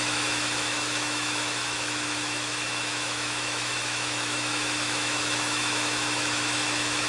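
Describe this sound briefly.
Hair dryer running continuously: a steady rush of blown air with a constant motor hum and a thin high whine.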